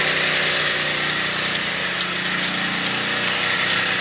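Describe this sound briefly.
Portable milking machine running steadily: a small engine driving its vacuum pump, with a light regular ticking over the steady drone.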